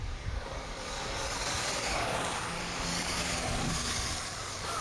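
Longboard wheels rolling fast on asphalt as riders go by close: a rush of wheel roar that swells and fades twice, the second pass the louder.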